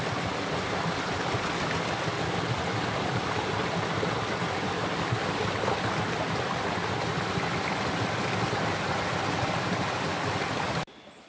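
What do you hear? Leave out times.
Steady rush of water from a small waterfall splashing into a rocky pool.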